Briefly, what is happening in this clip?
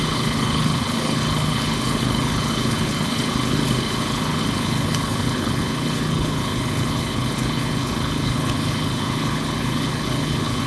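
An engine idling steadily, an even hum that holds the same speed throughout.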